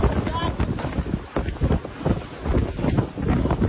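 Typhoon-force wind blowing through a storm-damaged building interior, hammering the phone's microphone in heavy, uneven gusts, with irregular knocks and clattering from loose debris.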